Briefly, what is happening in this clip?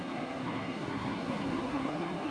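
Mercedes-Benz Actros truck with a Bergmann manure spreader body running while spreading solid manure: engine and spreader mechanism with a steady hum, growing louder as the truck comes closer.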